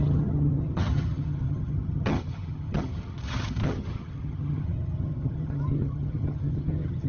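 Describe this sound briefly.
Car engines running and revving.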